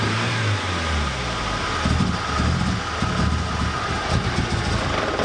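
Turbocharged Nissan Sentra's engine running, steady for about a second and then uneven. It will not run solid, which the owner suspects is an ECU problem.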